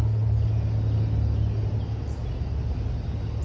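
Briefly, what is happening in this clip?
Steady low rumble of an Airbus A330-300's Rolls-Royce Trent 700 jet engines passing overhead on approach, easing slightly in level.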